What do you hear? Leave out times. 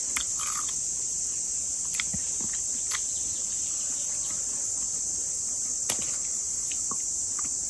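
A high-pitched insect chorus, crickets or similar, trilling steadily, with scattered small clicks and taps throughout.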